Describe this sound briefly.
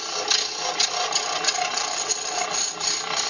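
Lathe chisel cutting into a spinning wooden workpiece: a continuous scraping hiss broken by uneven rasping pulses as chips tear off, over the steady hum of the belt-driven electric lathe.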